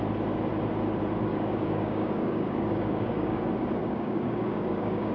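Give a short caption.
Steady engine hum and tyre and road noise of a vehicle driving along a road at an even speed.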